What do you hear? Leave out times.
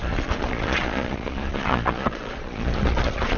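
Mountain bike riding fast down a dirt trail: wind buffeting a chest-mounted GoPro's microphone, over tyre noise and the bike's frequent rattles and knocks.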